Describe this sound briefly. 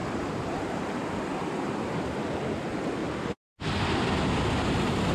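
Steady rush of a rocky river's rapids and waterfall, with no distinct events.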